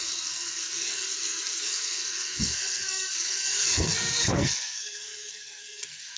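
Small toy drone's electric rotors whirring steadily, with a few loud thumps about two to four seconds in. The whir then fades and cuts off at the end as the battery runs flat.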